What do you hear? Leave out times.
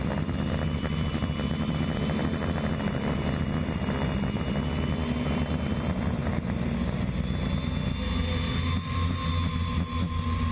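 FPV drone's motors and propellers running steadily, picked up close by its onboard camera, a constant whine whose pitch wavers slightly with the throttle over a rushing noise.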